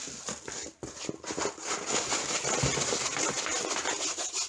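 Rustling and crinkling of paper and plastic packaging as a rolled diamond painting canvas in its plastic film and a bag of drills are handled, with many small clicks and one thump about three seconds in.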